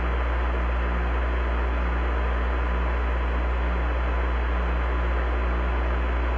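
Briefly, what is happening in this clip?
Steady radio-channel static and hiss over a strong deep hum.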